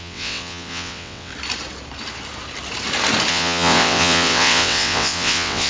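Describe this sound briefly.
Steel plate armour clinking and rattling as fighters in full harness move and spar, a scatter of sharp metallic clinks.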